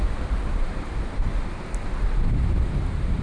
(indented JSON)
{
  "title": "Guanxi Township, Taiwan - the sound of water",
  "date": "2013-12-22 13:38:00",
  "description": "Walking along the river side, Walking from the downstream to the upstream direction, The sound of water, Binaural recording, Zoom H6+ Soundman OKM II",
  "latitude": "24.79",
  "longitude": "121.18",
  "altitude": "131",
  "timezone": "Asia/Taipei"
}